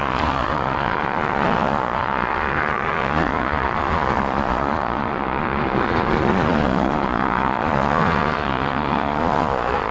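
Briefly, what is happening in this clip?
Steady rushing road noise from a bicycle ridden along a road.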